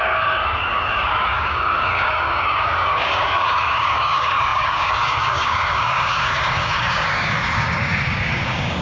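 Eurofighter Typhoon FGR4 jet, its twin EJ200 turbofans running loud and steady, with a whine that falls in pitch and eases off slightly near the end.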